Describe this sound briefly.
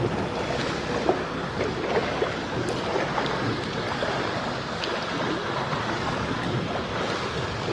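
Water rushing along the hull of a yacht under way, with wind on the microphone.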